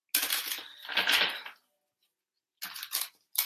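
Tarot cards being shuffled by hand: a papery shuffling stretch of about a second, then a pause, then a few quick sharp card snaps near the end.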